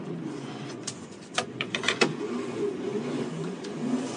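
A few light clicks and taps, bunched between about one and two seconds in, from hand tools being handled and set down on a workbench, over a faint low hum.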